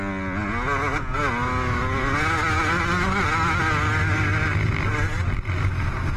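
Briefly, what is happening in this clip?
Motocross bike engine under way, its revs rising and falling over and over as the throttle is worked and gears change.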